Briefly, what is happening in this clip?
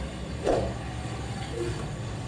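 Butcher's cleaver chopping a dressed chicken on a wooden block.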